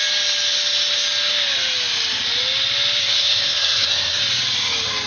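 Angle grinder cutting metal on a dismantled rotary compressor's motor, starting abruptly: a steady grinding hiss with the motor's whine over it. The whine dips in pitch about halfway through as the disc bites, recovers, then sags again near the end.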